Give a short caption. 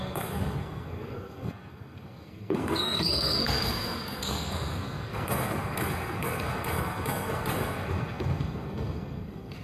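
Table tennis rallies: a plastic ball clicking back and forth off rubber paddles and the table in quick runs, with short shoe squeaks on a wooden gym floor between strokes. The exchanges stop and start again a few times.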